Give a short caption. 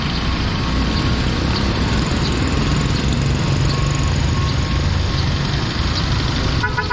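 Street traffic with a steady engine rumble from jeepneys and motorcycle tricycles.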